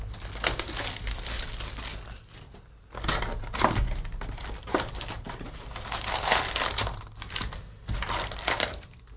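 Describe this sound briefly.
Plastic wrapping crinkling and tearing as a hobby box of baseball cards is unwrapped and opened and its wrapped card packs are handled. Irregular rustles and sharp crackles.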